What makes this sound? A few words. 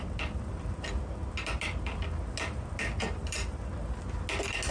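hand tools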